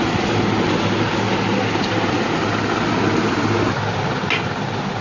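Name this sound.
light switch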